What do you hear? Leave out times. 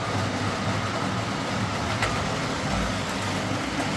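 OO gauge model trains running on a layout: a steady motor hum and wheel rumble on the track.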